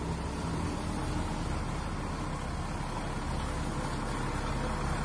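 Diesel engine of a heavy water-tanker truck idling steadily.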